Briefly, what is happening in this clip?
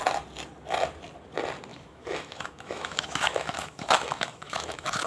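Close-up biting, crunching and chewing of banslochan (tabasheer, chalky bamboo silica): small wetted pieces mixed with big dry ones. The crunches come irregularly.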